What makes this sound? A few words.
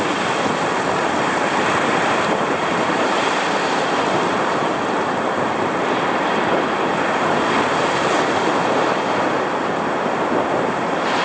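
ocean waves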